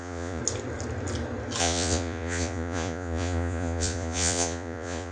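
A person chewing a crisp slice of raw bitter melon, with several short crunches spread through, over a low steady hum.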